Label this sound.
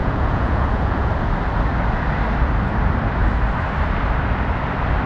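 street ambience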